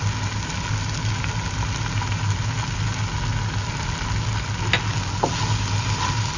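A sautéed pepper, tomato and onion mixture sizzling steadily in a frying pan, with a wooden spatula stirring it and tapping the pan twice about four and a half seconds in.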